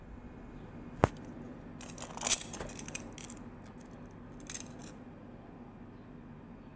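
Metal kitchen tongs clicking and scraping against crisp fried breaded chicken cutlets on a paper towel: one sharp click, then a flurry of clinks and crackles for about a second and a half, and a brief second flurry a couple of seconds later. Just before, a low dull rumble fades out over about a second.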